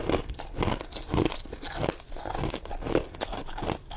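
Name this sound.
ice chewing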